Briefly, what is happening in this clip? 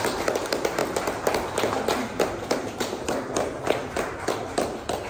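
A small group clapping.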